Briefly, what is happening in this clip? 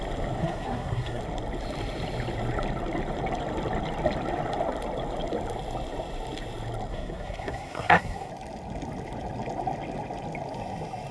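Muffled underwater rush picked up by a GoPro sealed in its waterproof housing, a steady dull noise with little treble.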